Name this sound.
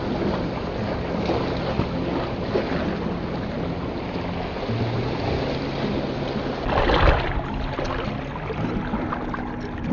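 ocean waves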